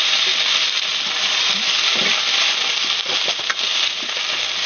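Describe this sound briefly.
Vegetables frying and sizzling in a pan over a wood fire, stirred with a spatula: a steady hiss.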